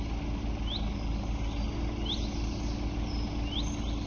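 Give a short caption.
Diesel engines of a farm tractor and a backhoe loader running steadily while the backhoe pushes a stuck, loaded sugarcane trolley.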